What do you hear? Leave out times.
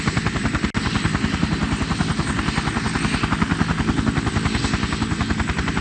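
Helicopter heard from inside the cockpit: the rapid, steady beat of the rotor blades over the engine's noise, with a thin high whine.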